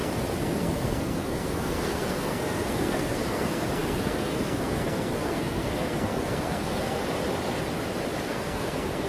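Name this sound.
ocean waves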